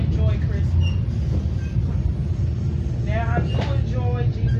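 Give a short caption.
Steady low rumble of a moving commuter train heard from inside the passenger car, with indistinct voices coming and going over it.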